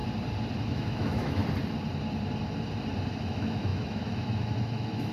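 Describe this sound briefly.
Inside the cabin of a Gillig Advantage low-floor bus under way: its Cummins ISL9 inline-six diesel runs steadily with road noise, the engine note stepping up and down a few times. A faint whine rises and falls over it.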